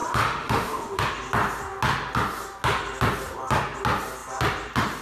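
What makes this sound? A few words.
basketball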